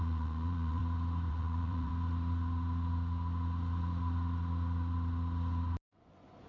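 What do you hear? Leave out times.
Light single-engine airplane's piston engine and propeller running steadily in flight, first as a loud, even low drone.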